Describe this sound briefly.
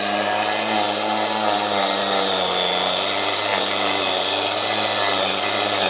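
Angle grinder fitted with a coarse tungsten-carbide shaping disc running and carving a hollow into a wooden board, its steady motor whine wavering slightly as the cutter bites into the wood.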